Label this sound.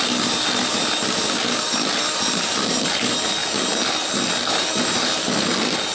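hand mixer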